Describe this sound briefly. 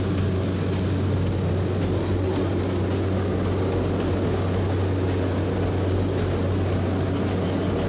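A propeller plane's engine running at high power, heard inside the cabin through the open jump door as a loud, steady drone with a deep hum, during the takeoff run and climb-out.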